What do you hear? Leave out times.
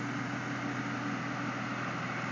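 Tractor and truck engines running steadily: an unchanging low hum under a dense rushing noise, while the raised high-dump gondola is held tipped over the truck.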